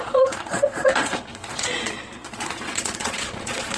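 Sparse light clicks and scrapes from a live crab's legs and claws on a hard surface, in a small room.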